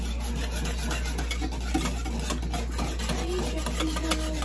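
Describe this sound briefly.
Wire whisk stirring a thick ketchup-based barbecue sauce in a bowl: a steady, rapid scraping and clicking of the wires against the bowl.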